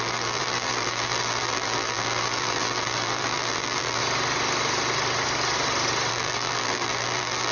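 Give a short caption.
A steady, unchanging hiss with a low hum beneath it.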